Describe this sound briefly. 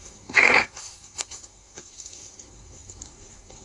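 Glossy slime being mixed and worked by hand, giving off rapid sticky clicks and pops.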